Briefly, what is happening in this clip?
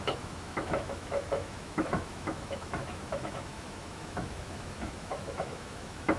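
Light, irregular metallic clicks and taps as the layshaft and its washers are worked into a Reliant Robin four-synchro gearbox casing by hand, over a low steady hum.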